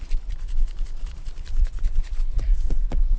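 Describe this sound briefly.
Plastic seasoning shaker shaken over a rack of raw spare ribs, the dry rub rattling out in bursts with a few sharp taps, over a steady low rumble.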